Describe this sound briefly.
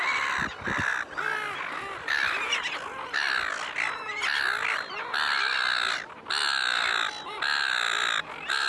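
A flock of silver gulls calling, many short calls overlapping in a continuous chorus with brief lulls.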